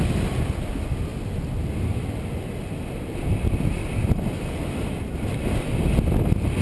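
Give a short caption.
Wind rushing over the camera microphone of a paraglider in flight: a low, rumbling airflow noise that rises and falls in gusts.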